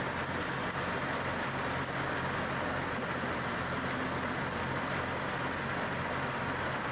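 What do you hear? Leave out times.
Tractor-driven thresher running while chickpea plants are fed into it: a steady, loud machine noise with a low engine hum under a dense hiss of threshing.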